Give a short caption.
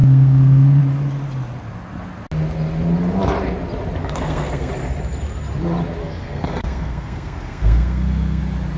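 Sports car engines on a city street.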